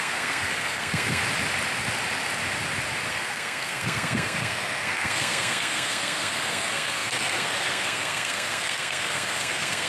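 Cyclone rain pouring steadily, with wind. A couple of brief gusts bump the microphone about one and a half and four and a half seconds in.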